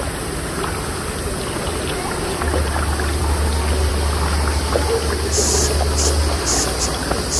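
Steady rush of a mountain river's running water, with a low rumble on the microphone that swells in the middle and short stretches of high hiss in the last few seconds.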